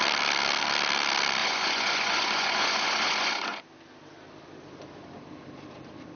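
Sport motorcycle engine idling loudly close by, then switched off abruptly about three and a half seconds in, leaving a much quieter background.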